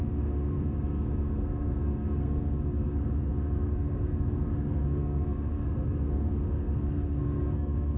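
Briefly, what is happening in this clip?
Steady in-flight cabin noise of an Airbus A320 airliner: a constant deep engine drone and rush of air, with several steady hum tones running through it.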